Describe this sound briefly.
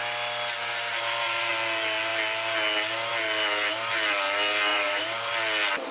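Electric drill mounted in a plywood stand, driving a homemade 18 cm sanding disc.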